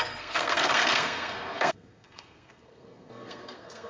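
Clattering and rustling of the ultralight's airframe being handled during assembly, with sharp clicks. It ends in a hard knock about two seconds in and then drops to a few faint ticks.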